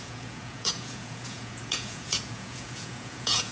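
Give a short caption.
A utensil stirring a pan of tuna, vegetables and chicken breast, with frequent scraping clicks and taps against the pan over a faint sizzle as the moisture cooks off.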